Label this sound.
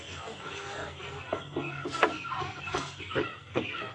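chicken and tools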